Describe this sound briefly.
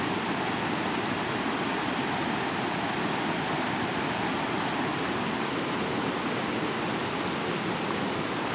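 Creek in flood rushing across a low road crossing and spilling over its edge in rapids: a loud, steady rush of fast-moving water.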